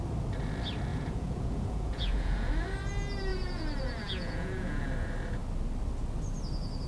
berlin: dorotheenstädtischer friedhof - the city, the country & me: dorotheenstadt cemetery, squeaking flagstaff
squeaking flagstaff from a nearby hotel, birds, traffic noise of hannoversche straße
the city, the country & me: april 10, 2011
Berlin, Germany, April 2011